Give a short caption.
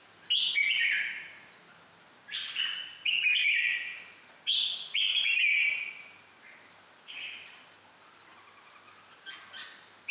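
Red-whiskered bulbul singing.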